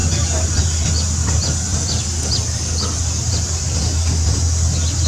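Outdoor ambience: a steady low hum and a steady high hiss, with a run of short high chirps, about two a second, that die away a little past halfway.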